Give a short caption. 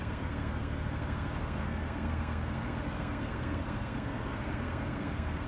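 A bus engine heard from inside the cabin, running with a steady low hum.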